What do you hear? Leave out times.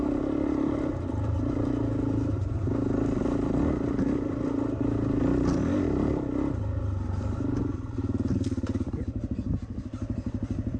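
Suzuki dirt bike's engine running under way on a rough dirt trail.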